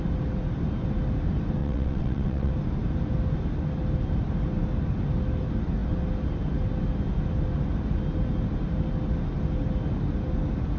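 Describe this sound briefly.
Jet airliner cabin noise: a steady, even rumble of engines and airflow with a constant hum running through it.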